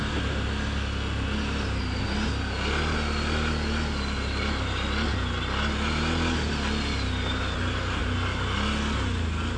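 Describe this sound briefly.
Can-Am Renegade ATV's V-twin engine running under way, its pitch rising and falling again and again as the throttle is worked over uneven trail.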